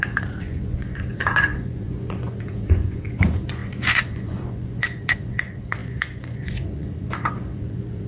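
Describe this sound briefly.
Plastic toy fruit pieces and a plastic toy knife being handled.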